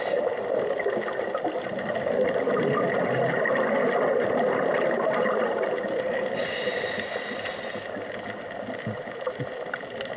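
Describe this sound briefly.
Scuba diver breathing through a regulator: a short hiss on each inhale.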